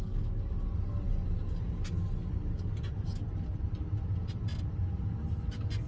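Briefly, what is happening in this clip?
Wheel loader's diesel engine running, heard inside the cab, with scattered knocks and rattles.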